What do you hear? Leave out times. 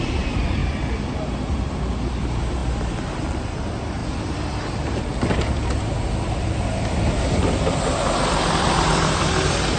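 Street traffic with buses running.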